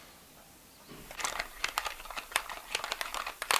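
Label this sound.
paper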